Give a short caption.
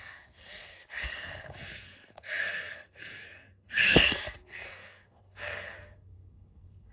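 A run of about eight short, breathy huffs in quick succession.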